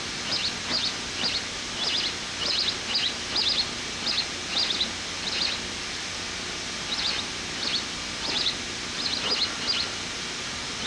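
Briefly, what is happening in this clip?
House sparrow chirping.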